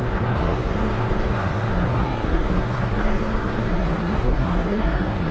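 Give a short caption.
City street traffic noise: a steady, dense low rumble with a faint hum.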